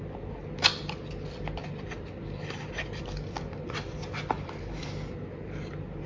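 Small cardboard advent box being opened and handled: a sharp click about half a second in, then light clicks, scrapes and paper rustling as the contents are lifted out.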